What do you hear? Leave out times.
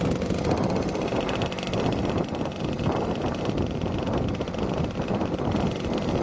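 An engine running steadily: a constant drone with a faint held tone.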